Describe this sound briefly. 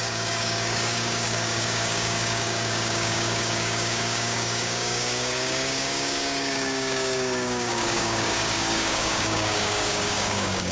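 Portable fire pump's engine running hard under load, a loud steady drone.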